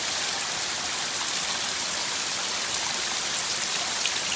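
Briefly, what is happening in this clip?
Water trickling and dripping down a rock face: a steady splashing hiss flecked with small drips.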